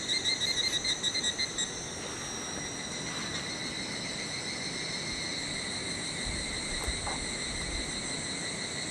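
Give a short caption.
Insects trilling in chorus.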